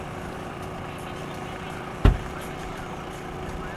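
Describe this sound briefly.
Twin Yamaha 225 outboard motors idling steadily while the boat moves slowly off the dock.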